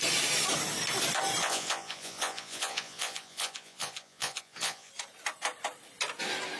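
Hammers striking a steel punch held against a truck's steel chassis rail: a run of about fifteen sharp, ringing metal clanks, two to three a second. A steady hiss, from the gas heating torch, is heard before the strikes begin and again after they stop.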